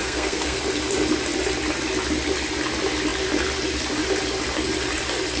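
Water running steadily into a bathtub from the tap.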